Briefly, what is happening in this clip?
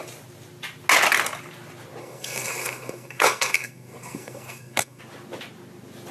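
Playing cards rustling and slapping onto a wooden floor in short, separate bursts as a ferret knocks down a card tower, with a few sharp clicks.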